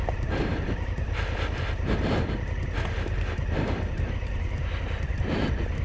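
Large twin-cylinder adventure motorcycle engine running steadily at low speed on a loose gravel track, heard as a constant low rumble with irregular swells of noise every second or two.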